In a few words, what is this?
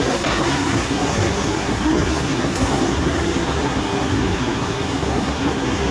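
moving walkway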